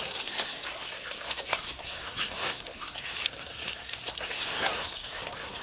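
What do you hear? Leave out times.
Water trickling and splashing as African elephants drink at a waterhole, drawing water up in their trunks and spilling it into their mouths. The splashing swells and fades in several stretches, with short sharper splashes among it.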